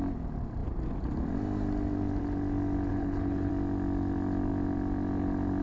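RPS Hawk DLX 250 dual-sport motorcycle's single-cylinder engine running under way, its stock exhaust with the baffle cut out. The revs dip briefly about half a second in, climb back within the next second, and then hold a steady cruising note, with wind noise underneath.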